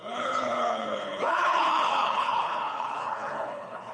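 Men's voices raised in play, without words. About one and a half seconds in comes the loudest sound: a long, drawn-out vocal cry whose pitch slowly falls over about two seconds. A shorter cry comes before it.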